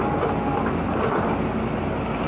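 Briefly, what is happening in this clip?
CAT 320D excavator's diesel engine running steadily under working load, with several louder clattering surges as soil and rock are dumped into a tipper truck's bed and the bucket digs into the spoil pile.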